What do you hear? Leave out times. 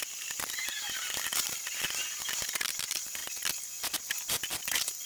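Vulcan 220 MIG welder crackling as it lays welds on a steel plate, on and off.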